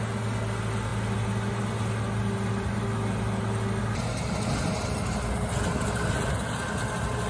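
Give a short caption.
Heavy diesel engines of a self-propelled forage harvester and the tractor hauling alongside it running steadily under load while chopping corn, with a low, even hum.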